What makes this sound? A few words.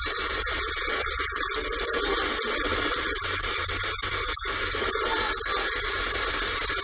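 radio static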